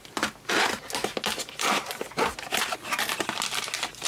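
Small cardboard mailer box being opened by hand and its packing handled: a quick run of uneven crinkling, scraping and tearing noises from the cardboard flaps and the foam inside.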